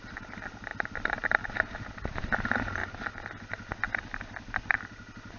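Yamaha XT660X's single-cylinder engine running at low revs in a fast even pulse while riding a gravel track, with scattered clicks and rattles from stones and the bike. The sound cuts off suddenly near the end.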